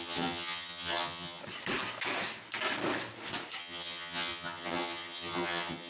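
Dachshund attacking a large helium balloon, with a rapid, irregular run of squeaks, rubs and scrapes from its teeth and claws on the balloon's skin. Claws click on the wooden floor, and the dog gives a few small whimpers.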